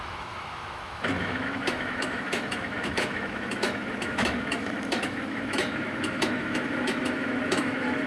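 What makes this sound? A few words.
level crossing bell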